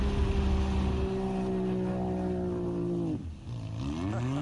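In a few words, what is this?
UTV engine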